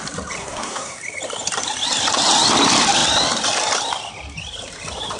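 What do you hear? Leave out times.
Traxxas Slash 4x4 radio-control short-course truck driving fast over dirt and gravel, its electric motor whining and its tyres crunching.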